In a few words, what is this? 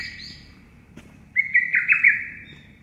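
cuckoo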